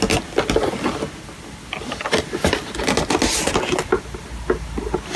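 Light taps, scrapes and crinkles of fingers handling a cardboard toy box as it is turned over, with a louder crackle near the end.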